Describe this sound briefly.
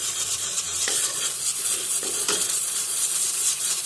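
Sliced garlic frying in a little oil in a wok, sizzling gently while a spatula stirs and scrapes it around the pan, with a few sharp clicks of the spatula against the wok. This is the stage where the garlic is cooked until fragrant.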